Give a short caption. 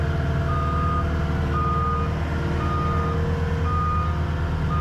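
Tracked skid steer's diesel engine running, heard from inside the cab.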